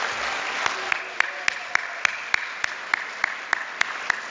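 Hand clapping close to a podium microphone: sharp, evenly spaced claps about three or four a second, starting just under a second in, over fainter applause from a room.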